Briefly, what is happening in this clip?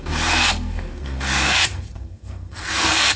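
Long handmade knife blade slicing through a sheet of hand-held paper, a sharpness test.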